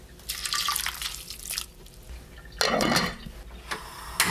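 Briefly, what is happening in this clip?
Water poured into a pot of rice and corn kernels, with a few knocks and clinks of the pot and its lid.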